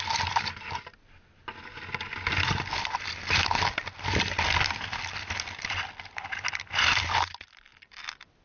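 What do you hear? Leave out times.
Branches of a dense bush scraping and crackling against a helmet camera as the rider thrashes through the brush.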